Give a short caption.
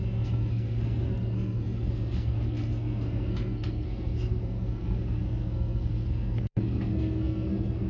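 Steady running rumble and low drone heard from inside a moving passenger train.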